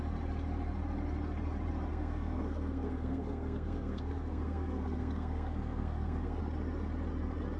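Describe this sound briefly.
John Deere compact tractor engine running steadily at an even pitch while the tractor is driven.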